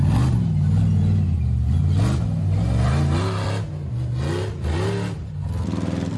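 Rock bouncer buggy engine revving hard in repeated surges, its pitch climbing and dropping as the buggy claws up a steep rock face, with a few sharp knocks in between.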